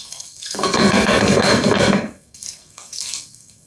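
Water poured from a glass jug into a pressure-cooker pot of beans and chopped vegetables: a splashing pour about a second in that lasts over a second, then a few faint trickles.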